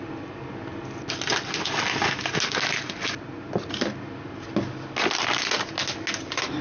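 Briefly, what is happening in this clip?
Bath salt packaging crinkling as it is handled, in three bouts of crackly rustling.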